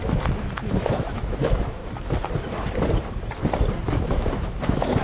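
Footsteps on a gravel and dirt yard: uneven knocks and crunches, a step every so often, as someone walks with the camera.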